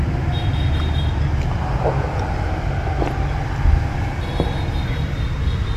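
Steady low rumble of street traffic, with a few light clicks and knocks now and then.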